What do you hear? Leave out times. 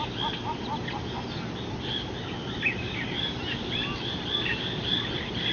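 Wild birds chirping and trilling in a continuous, many-voiced chorus of high, quick notes.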